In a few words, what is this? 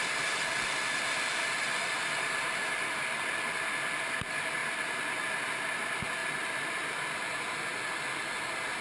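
jet cockpit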